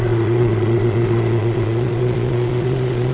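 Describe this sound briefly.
A 20 hp Evinrude outboard motor pushing a small hydroplane, running steadily at speed.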